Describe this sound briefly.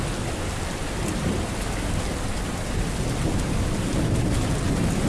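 Heavy rain falling steadily, with many fine drop ticks, and low thunder rumbling now and then.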